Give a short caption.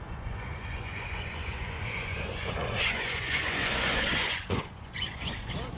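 Arrma Kraton 6S RC truck running over dirt and gravel: a steady rush of tyre and wind noise.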